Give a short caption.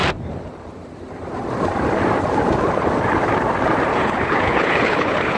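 A Sea Ray 185 Sport runabout under way, its 4.3-litre V6 sterndrive engine running under a steady rush of wind on the microphone and water along the hull.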